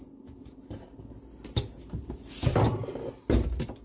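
Kitchen handling noises: scattered clicks and knocks, a louder rustling clatter about two and a half seconds in, then a sudden thump about a second later.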